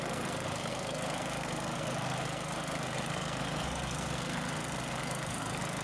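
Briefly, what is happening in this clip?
Walk-behind sickle-bar grass cutter's 7 HP petrol engine running steadily under load while mowing tall grass.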